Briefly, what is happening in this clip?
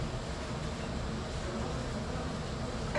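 Steady rumble of commercial dish-room machinery and running water.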